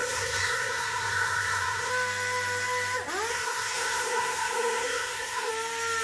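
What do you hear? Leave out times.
Handheld disc sander whining steadily as its abrasive disc strips the coating from a steel roll-cage tube.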